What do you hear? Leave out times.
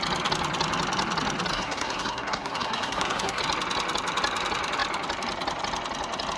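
Massey Ferguson 240 tractor's three-cylinder diesel engine running steadily, turning the long drive shaft to a tubewell pump.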